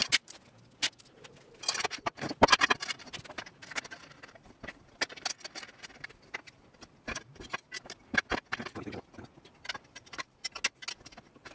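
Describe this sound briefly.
Small metal parts clinking and aluminium extrusion profiles knocking on a wooden board while a T-slot frame is assembled: hammer nuts, corner brackets and screws being handled and fitted. Irregular clicks and clatters come with short pauses between them.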